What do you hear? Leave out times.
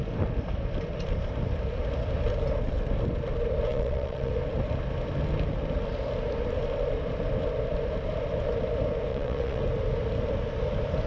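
Steady wind and road rumble on a bicycle-mounted action camera while riding a Brompton folding bike, with a steady hum throughout and city traffic behind.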